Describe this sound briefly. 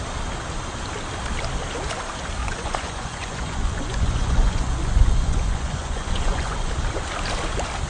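Dental suction gurgling and slurping the water spray from an ultrasonic scaler as it scales tartar off the lower front teeth.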